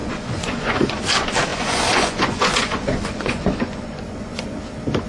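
Sheets of printed paper rustling and crackling as they are handled and held up: a string of short, crisp crackles that dies down about three and a half seconds in.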